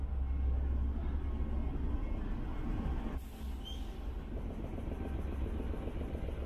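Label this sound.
freight train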